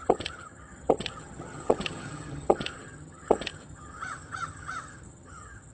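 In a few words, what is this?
crow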